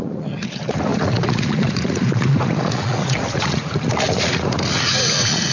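Wind buffeting the microphone on a kayak at sea, a steady low rumble that grows louder about half a second in, with water slapping the hull in short knocks.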